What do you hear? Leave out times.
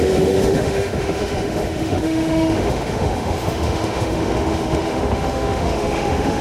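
Suzuki Bandit's inline-four engine accelerating hard.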